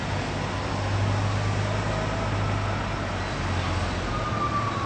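Steady aircraft machinery noise on an airport apron, with a low hum and a high whine that slides down in pitch about four and a half seconds in.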